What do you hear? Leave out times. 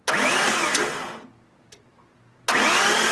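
Starter cranking a Ford 4.9-litre inline six with its timing cover off, turning it over on newly fitted timing gears. It cranks in two loud bursts.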